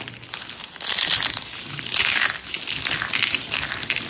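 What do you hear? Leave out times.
Dry, brittle soap shards and broken soap bars crunching and crackling as hands squeeze, crumble and rake through a pile of them.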